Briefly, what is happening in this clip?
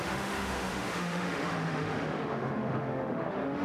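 Two Top Fuel dragsters' supercharged nitromethane V8 engines at full throttle, launching side by side and running the quarter mile: a loud, crackling din.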